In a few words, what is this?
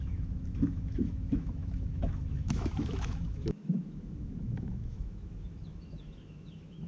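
wind and birds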